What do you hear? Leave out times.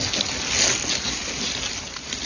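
Young African elephant stripping and chewing bark off a small tree's branches: irregular rustling, tearing and crunching.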